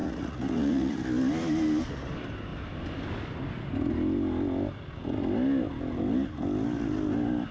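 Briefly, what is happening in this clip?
Off-road dirt bike engine under the rider, revving up and dropping back again and again in short, uneven bursts as the throttle is opened and rolled off through a twisting trail.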